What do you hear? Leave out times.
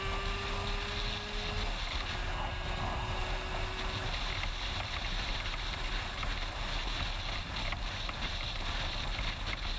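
Aprilia RS with an 86 cc-kitted Minarelli AM6 two-stroke engine ridden at road speed.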